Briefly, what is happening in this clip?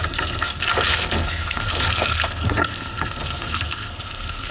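Kayak paddle strokes splashing at an irregular pace and choppy water lapping against the kayak's hull, over a steady low wind rumble on the microphone.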